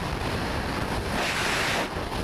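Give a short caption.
Loud, steady rush of airflow over the microphone of a camera worn by a wingsuit flyer in flight. The hiss swells and eases several times.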